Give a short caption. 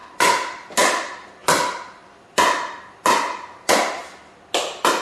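A pickleball paddle repeatedly hitting a plastic pickleball in a quick volley drill.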